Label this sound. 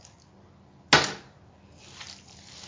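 dough mixing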